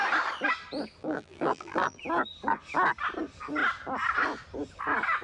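Hyacinth macaw calling from inside its tree-hollow nest: a steady run of short calls, about three a second.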